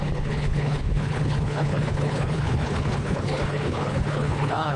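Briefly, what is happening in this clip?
Small river boat's outboard motor running steadily under way.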